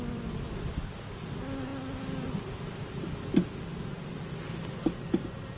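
Honeybees buzzing steadily in large numbers around an open hive, a dense low hum. Three short, louder sounds come in the second half.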